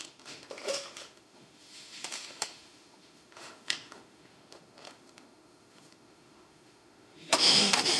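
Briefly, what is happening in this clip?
Scattered light clicks and knocks of toy play food being handled and set down on a wooden table.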